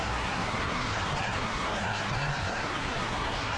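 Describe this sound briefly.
Steady outdoor background noise: an even hiss over a low rumble, with no siren tone sounding.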